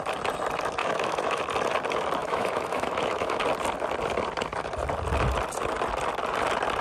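Hard plastic wheels of a toy quad bike rolling steadily over rough concrete and brick, a continuous gritty rattle with a dull bump about five seconds in.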